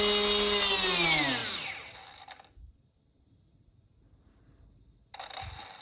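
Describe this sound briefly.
T-Motor F1507 2800kv brushless motor spinning a 7x4 carbon folding prop on a thrust-test stand.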